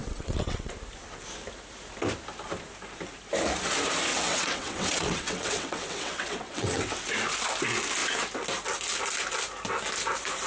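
Cardboard bike-box packing rustling, scraping and knocking as it is pulled out and handled, with a dog panting.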